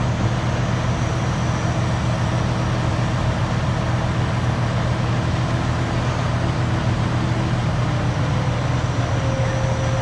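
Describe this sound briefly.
Mobile crane's diesel engine running steadily under load, a low even drone.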